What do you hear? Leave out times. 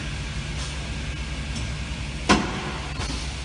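Multi-spindle drilling and tapping machine working an aluminium profile.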